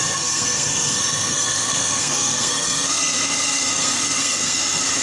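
A steady hum and hiss with several faint steady tones running through it, shifting slightly about three seconds in.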